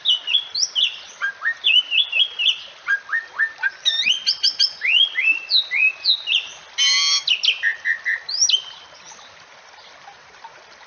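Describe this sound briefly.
Bali myna calling.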